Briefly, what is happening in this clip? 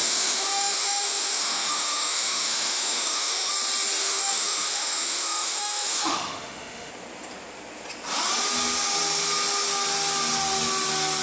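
Air-powered random-orbital sander with a 3000-grit pad wet-sanding the clear coat on a car hood, to bring the gloss back before compounding.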